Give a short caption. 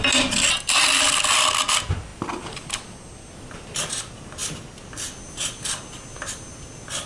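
Light scraping and rubbing with scattered small clicks.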